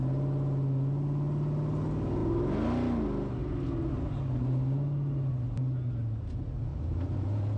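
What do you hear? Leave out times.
Supercharged 427 cubic-inch LS V8 in a Chevy Vega, heard from inside the cabin while driving.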